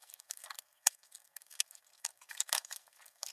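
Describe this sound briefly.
Cardboard and plastic doll-box packaging being handled and pulled apart by hand. Irregular crinkling and rustling with short clicks and occasional scissor snips.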